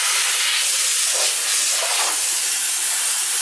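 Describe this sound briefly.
Monster steam cleaner jetting steam in a steady, continuous hiss as it is worked over bathroom floor tile and a plastic dog potty tray.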